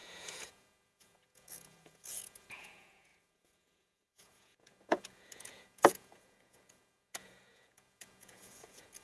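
Hand tools and gloved hands working on the valve cover bolts of a Mercedes M112 engine: scattered small metallic clicks and rubbing, with a quiet spell in the middle and two sharper knocks about five and six seconds in.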